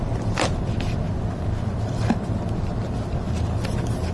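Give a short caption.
Cardboard packaging being handled and slid open: faint rustling and scraping of card, with a few sharp clicks of the box flaps.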